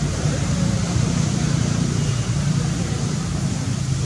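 A steady low, engine-like rumble, as of a motor running.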